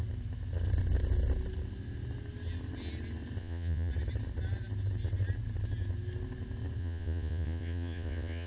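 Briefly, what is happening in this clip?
Lamborghini Gallardo's V10 engine heard from inside the cabin, driven hard on track. Its pitch climbs in repeated rising sweeps as it accelerates and drops away under braking, over a constant heavy rumble.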